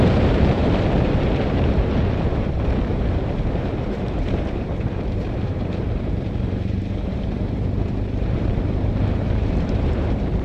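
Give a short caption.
BMW F800 GS motorcycle's parallel-twin engine running steadily at low riding speed, its level swelling and easing with the throttle, with wind buffeting on the microphone.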